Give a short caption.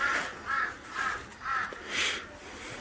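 A crow cawing repeatedly, faint: about nine short caws in a loose series.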